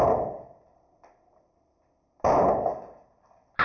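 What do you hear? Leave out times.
Hammer blows smashing a metal-rimmed wall clock.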